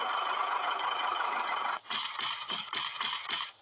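A steady hiss, then from about halfway a handsaw cutting wood in rapid rasping strokes, about five a second, with a short break near the end.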